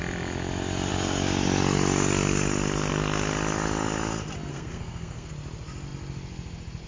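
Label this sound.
motor scooter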